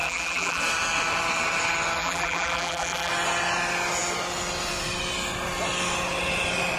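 Radio-controlled scale model helicopter in the style of a Eurocopter EC120 flying past: a steady, high whine from its motor and rotors, easing slightly in pitch and level after the first couple of seconds.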